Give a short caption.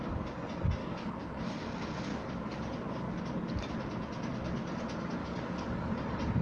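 Country-chicken curry coming to the boil in an aluminium pot: a steady, faint hiss with fine bubbling ticks, and a few light knocks.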